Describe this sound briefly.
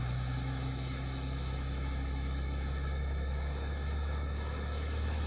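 Heavy container truck's diesel engine labouring up a steep climb in a low gear, a steady low drone. The truck appears to be struggling for power on the grade.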